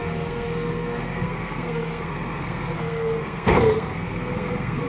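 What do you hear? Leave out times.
JCB 3DX Eco Xpert backhoe loader's diesel engine running steadily as it works the front loader bucket through wet soil. Its steady note dips briefly now and then. A few sharp knocks are heard.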